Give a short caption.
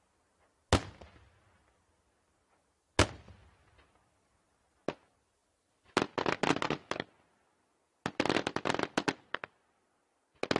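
Daytime aerial fireworks shells going off.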